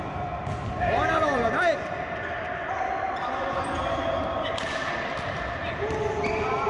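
Futsal being played on a hard indoor court: the ball being kicked and bouncing on the floor, with players calling out in the hall. A sharp knock comes about four and a half seconds in.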